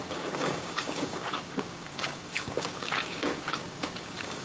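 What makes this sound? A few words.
chewing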